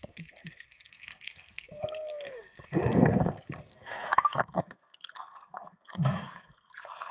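Underwater sound through a diver's camera: a steady hiss with bubbling and gurgling water, broken by several muffled rushes, and a short pitched squeal that rises and falls about two seconds in.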